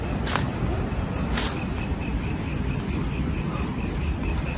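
Crickets chirping in a steady, evenly spaced pulse, over a low rustling background, with two short sharp clicks in the first couple of seconds.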